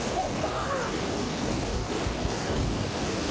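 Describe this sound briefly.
Waterfall close by: falling water making a loud, steady rush, with wind buffeting the microphone.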